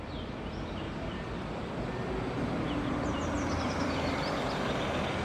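Red single-decker bus driving past: engine hum and tyre noise growing louder as it comes close, loudest about two and a half to four and a half seconds in. Birds chirp in the background.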